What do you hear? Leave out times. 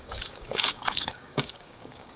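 Close-miked chewing of rice and spicy fish curry eaten by hand: a continuous, irregular run of wet mouth clicks and small crunches.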